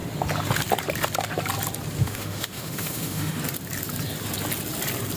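Hands squeezing and crumbling wet sand chunks in a basin of muddy water: sloshing and splashing with many small gritty crackles as the crumbled sand drops into the water, and one sharper knock about halfway through.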